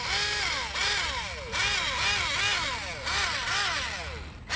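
Small brushed electric motor of a capsized JJRC Pentium S1 RC boat running in repeated bursts, its propeller churning water. The whine sweeps up and down about three times a second, and a hiss of spray surges about every second and a half. This is a capsize-recovery attempt with the rudder turned hard that does not flip the boat back over.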